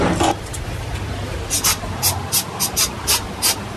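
Short puffs of compressed air from a blow-gun nozzle, quick hisses about three or four a second starting a little under two seconds in, blowing wet glaze across a fired pot. A soft knock comes at the start.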